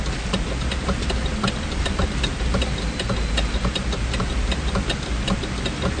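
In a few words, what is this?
ticking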